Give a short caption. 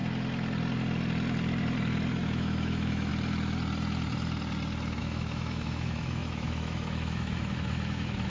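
MV Agusta Brutale Rush 1000's 998 cc inline-four engine idling steadily.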